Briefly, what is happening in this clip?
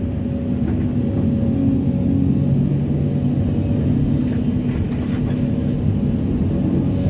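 Kobelco SK330-10 tracked excavator's diesel engine running steadily under hydraulic load while the steel bucket digs into broken rock, with a few scattered knocks and scrapes of bucket on stone.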